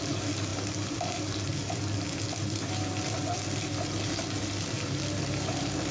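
Sliced red onions sizzling steadily in hot oil and ghee in a kadai, with a continuous crackle, while a wooden spatula stirs them.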